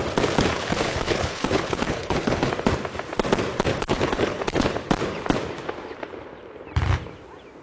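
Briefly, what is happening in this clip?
Broekhoff Beyond Redemption 136-shot compound firework cake firing: a string of launch thumps and aerial bursts with crackle.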